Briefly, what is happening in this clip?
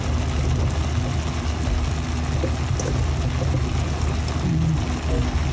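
Steady hiss and bubbling of a pot of fish in vinegar simmering on the stove.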